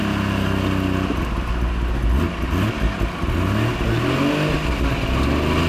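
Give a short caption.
Suzuki 4x4's engine revving up and down, again and again, as it works its way up a steep rutted climb under load.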